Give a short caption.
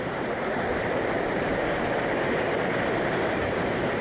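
Sea surf breaking and washing over shoreline rocks, a steady rush that swells louder several times as bigger waves come in.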